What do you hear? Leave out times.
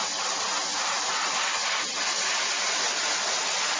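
Airbrush spraying paint.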